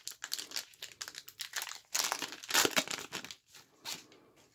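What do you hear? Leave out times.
Foil wrapper of a 1990-91 Skybox Series II NBA card pack crinkling and tearing as gloved hands pull it open.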